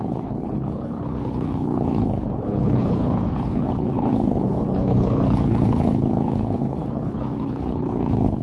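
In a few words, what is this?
motorcycle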